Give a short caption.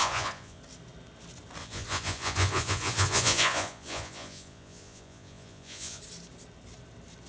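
A chef's knife sawing through a raw American shad fillet and onto a plastic cutting board, cutting thin chip-sized slices.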